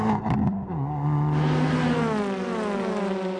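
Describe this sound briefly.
Race car engine running at high revs.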